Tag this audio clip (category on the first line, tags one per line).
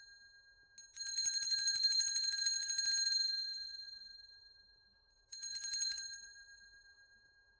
Sound effects > Objects / House appliances
hand
ring
Blue-brand
bell
Blue-Snowball
medium